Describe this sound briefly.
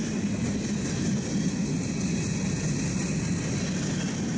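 Freight train's covered hopper and tank cars rolling past on steel rails: a loud, steady rumble of steel wheels on track with a high hiss above it.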